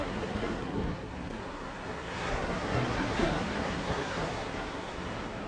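Ocean surf washing against a rocky shore, with wind on the microphone; the wash swells a little about two and a half seconds in.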